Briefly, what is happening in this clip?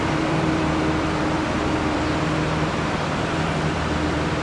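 Steyr 9094 tractor's 94 hp engine running steadily under heavy load, working hard to drive a feed mixer wagon filled with nearly 7 tons of mostly grass.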